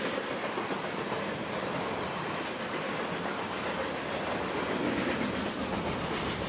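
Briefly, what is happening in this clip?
Freight cars of a passing CSX train rolling by: steel wheels clicking over rail joints above a steady rolling noise.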